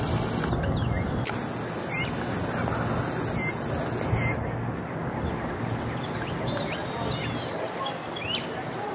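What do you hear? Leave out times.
Birds calling outdoors: many short, high chirps and whistles scattered throughout.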